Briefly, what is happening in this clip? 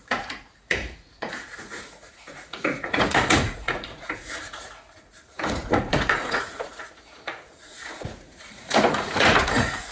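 A plastic fan cowl with the viscous cooling fan inside it is being worked up and out of the engine bay, giving irregular scraping, rattling and knocks of hard plastic against the parts around it, in several bursts.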